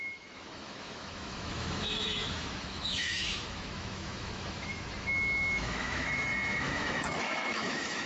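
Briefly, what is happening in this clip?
A car maneuvering back and forth in a tight parking spot.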